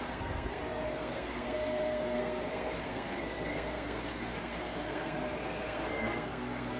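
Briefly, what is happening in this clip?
Shark Navigator upright vacuum running steadily over a shag rug, its motor holding one even tone. Scattered sharp clicks and crunches come through as light hidden debris in the pile is sucked up.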